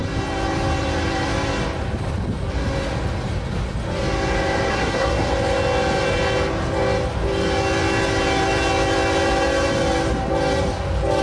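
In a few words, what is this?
train horn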